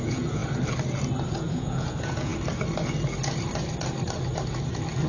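Wire hand whisk stirring flour into an egg-and-sugar mixture in a bowl: soft irregular scraping with light clicks of the wires against the bowl.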